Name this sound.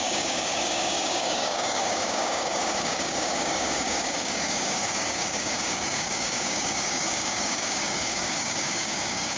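air blow gun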